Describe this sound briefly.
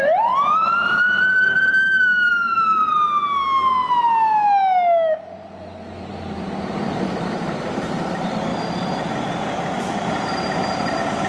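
Fire engine siren wailing through four slow cycles, each rising quickly and falling slowly.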